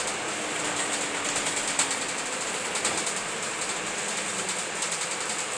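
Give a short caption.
Interior noise of a Volvo Olympian 12 m double-decker bus heard from the upper deck.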